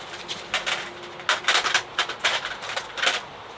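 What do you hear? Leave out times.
Separate sharp metal clanks and knocks as a Winnerwell wood stove is assembled: its chimney pipe sections and folding side shelves are set in place.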